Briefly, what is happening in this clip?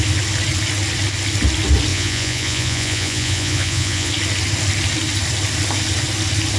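Pieces of grouper (lapu-lapu) head frying in oil in a nonstick pan: a steady sizzling hiss.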